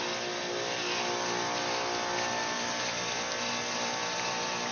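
Carrier WeatherMaker 50TCQD 12.5-ton packaged heat pump running in its defrost cycle: its compressors give a steady hum made of several steady tones over a rushing noise.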